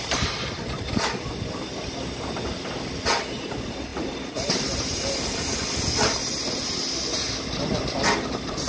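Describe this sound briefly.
Steady hiss of steam escaping from a standing steam locomotive, with a few short, sharp clicks or knocks at irregular moments.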